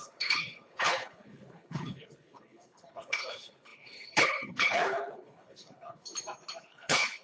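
Competition barbell weight plates being loaded and unloaded on a bench-press bar: a run of irregular metal clanks and clinks, plate on plate and plate on bar, each leaving a short ring. The loudest knocks come about halfway through and near the end.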